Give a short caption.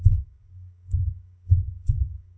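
Computer keyboard keys being pressed, about a dozen dull taps at an uneven pace, as numbers and plus signs are typed in one at a time.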